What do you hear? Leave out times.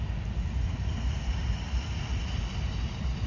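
A freight train of covered hopper cars rolling past with a steady low rumble of wheels on rail. Faint high whines come and go over it.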